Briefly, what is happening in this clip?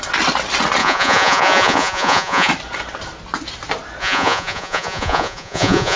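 Plastic bag rustling and crinkling in two spells.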